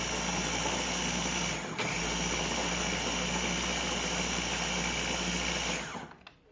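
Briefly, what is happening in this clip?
Small electric blender running steadily under load, chopping frozen strawberries with yogurt and milk into a thick mix.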